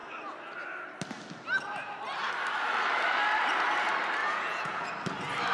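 Indoor volleyball rally: a few sharp hits of the ball, then the gym crowd's shouting and cheering swells from about two seconds in and grows louder near the end.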